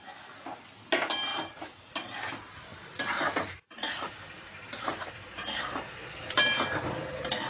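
A metal spatula scraping and stirring potato chunks in masala in an aluminium kadai, over a light frying sizzle; short scrapes come about once a second, each with a brief metallic ring, with a short break about three and a half seconds in.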